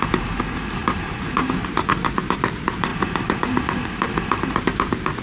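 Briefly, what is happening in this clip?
Fingernails tapping on the carved lid of a small round wooden box.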